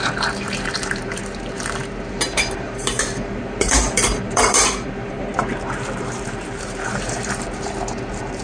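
A stainless steel canning funnel and glass mason jars clinking and knocking as the funnel is lifted off a filled jar and the jars are set together: a few sharp clinks, the loudest about three and a half and four and a half seconds in. A faint trickle of hot water being poured into a jar at the start.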